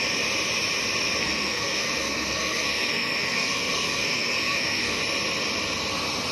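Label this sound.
steady noise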